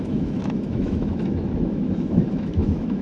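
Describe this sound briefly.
Steady low engine and road noise heard inside a car's cabin while driving slowly.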